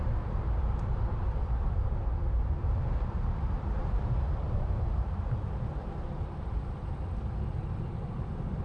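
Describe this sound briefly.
Steady rumbling road noise of a bicycle ridden on asphalt, with car traffic alongside.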